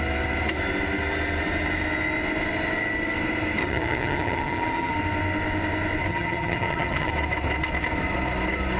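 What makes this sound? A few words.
race car engine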